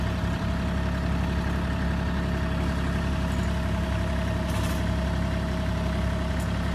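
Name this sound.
tractor engine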